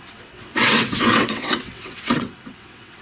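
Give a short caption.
Steel bar and steel rods being handled on a plywood workbench.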